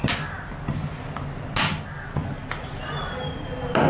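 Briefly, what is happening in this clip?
A butcher's meat cleaver chopping goat meat on a wooden tree-stump chopping block: about eight sharp chops at an uneven pace, some heavy and some light.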